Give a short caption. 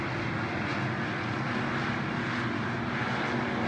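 A pack of Midwest Modified dirt-track race cars running at racing speed, their V8 engines blending into one loud, continuous sound.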